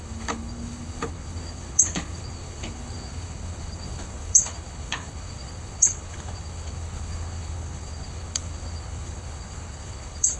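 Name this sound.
bird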